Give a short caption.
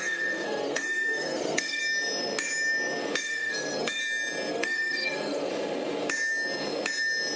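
Hand hammer striking red-hot steel on an anvil while forging a graver.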